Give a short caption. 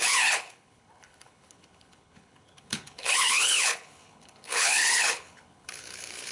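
Corded electric drill driving screws in short trigger bursts, the motor spinning up and winding down each time.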